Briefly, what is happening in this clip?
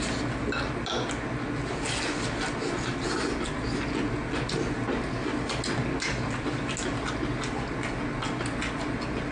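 Chopsticks and porcelain soup spoons clinking and tapping against ceramic soup bowls while eating pho: scattered small clicks and knocks.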